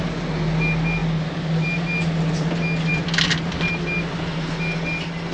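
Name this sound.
truck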